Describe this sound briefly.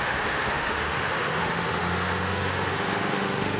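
Scania T-series V8 truck engine with open exhaust pipes, pulling away and driving past; the engine note rises and falls in steps with the revs and gear changes.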